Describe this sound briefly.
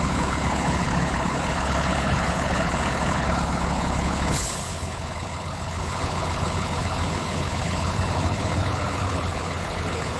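Scania R450's 13-litre inline-six diesel idling steadily.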